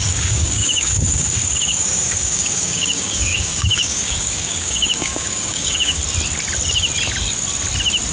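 Insects trilling steadily on a high note, with a short pulsed chirp repeating about once a second, and a few soft low thumps.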